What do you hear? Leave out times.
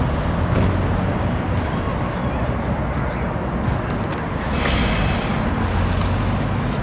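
Road traffic with a city bus and a car going by: a steady low vehicle hum over road noise.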